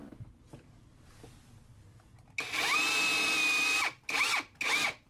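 Cordless drill boring a pilot hole down through a caravan floor: about two and a half seconds in it runs for a second and a half, spinning up to a steady whine, then gives two short bursts.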